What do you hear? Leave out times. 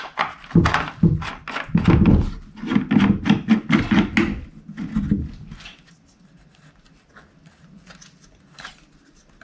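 Handling noise of a Crosman 1077 CO2 air rifle: a string of clicks, knocks and small metallic rattles as a 12-gram CO2 cartridge is handled and the knurled cap of the rifle's gas tube is worked by hand.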